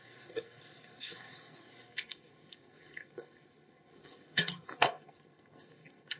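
Metal slotted spatula stirring milk gravy in a cast iron skillet: soft sloshing of liquid with scattered clinks of metal against the pan, two louder ones about two-thirds of the way through.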